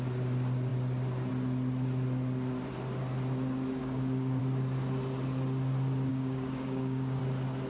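Gasoline lawn mower engine running at a steady speed, its pitch dropping near the end as the engine slows.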